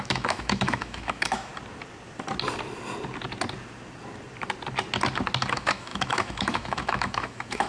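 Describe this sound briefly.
Typing on a computer keyboard: a long run of irregular key clicks, with stretches of voices in the background.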